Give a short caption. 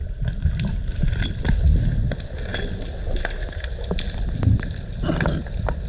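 Underwater water noise from a spearfisher swimming down.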